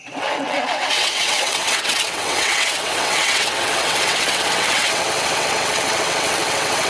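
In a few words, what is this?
truck engine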